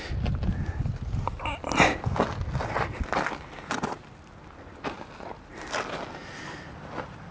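Footsteps crunching irregularly on loose gravel, with a quieter stretch a little past the middle.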